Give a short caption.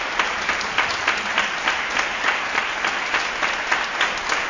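A large audience applauding, breaking out suddenly after a silence and going on steadily.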